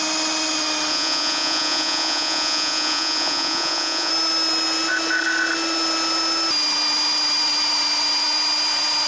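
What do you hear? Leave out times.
Power drill spinning a 3D-printed centrifugal water pump at about 2000 RPM, a steady motor whine.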